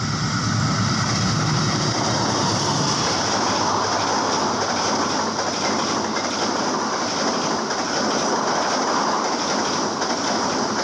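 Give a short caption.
A CC 206 diesel-electric locomotive and its passenger carriages passing close by at speed.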